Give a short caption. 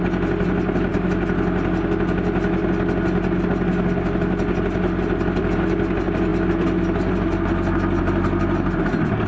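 John Deere tractor's diesel engine running hard at a steady speed while pushing a straw-laden truck.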